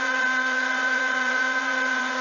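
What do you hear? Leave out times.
Porter-Cable palm sander running steadily with a constant whine while sanding an oak spline down toward flush.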